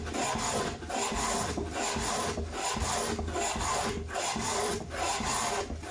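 An old Preston hand plane, set to a light cut, taking shavings off a wooden edge in a steady run of short strokes, roughly one and a half a second, each a hissing rasp with a brief pause between.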